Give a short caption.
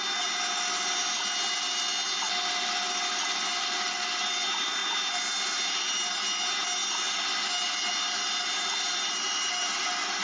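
CNC router spindle milling a slot in a folding-knife handle blank, with a shop vacuum nozzle held near the bit. The result is a steady machine whine made of many high tones that does not change.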